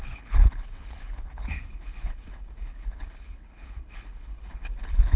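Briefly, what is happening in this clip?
Irregular dull thumps of a runner's footsteps and body jolts picked up by a body-worn GoPro action camera, with rubbing and rustling on the camera, as he steps and clambers over low barriers on a gravel and dirt course.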